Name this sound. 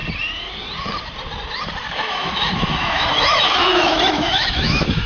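RC car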